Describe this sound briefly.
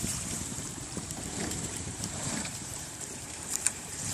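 Wind buffeting the microphone in a low rumble over water noise, with scattered light clicks and splashes as a quadruple scull rows past close by.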